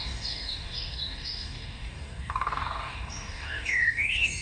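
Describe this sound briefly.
Several songbirds chirping and twittering, many short calls sliding up and down in pitch, with two brief buzzy trills, over a faint steady low rumble of outdoor background noise.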